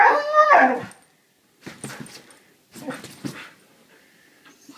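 Siberian husky giving a loud, drawn-out whining call lasting about a second, followed by two softer, noisy grumbles.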